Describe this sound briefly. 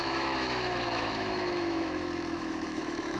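Dirt bike engine revving hard in the sand, its pitch sweeping up and down.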